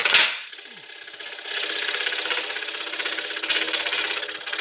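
Axminster scroll saw running and cutting through thick wood, a steady fast buzz from the reciprocating blade. The cutting sound dips for about a second near the start, then picks up again, with two sharp clicks, one near the start and one about three-quarters of the way through.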